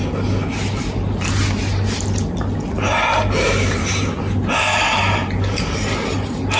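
A man breathing heavily while eating, with three short, noisy breaths or sniffs about a second and a half apart, over a steady low hum.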